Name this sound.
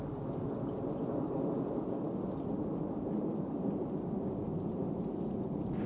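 sound effect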